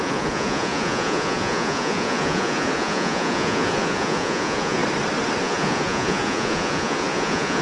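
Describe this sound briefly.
Creek water running steadily over rocks, an even rushing sound.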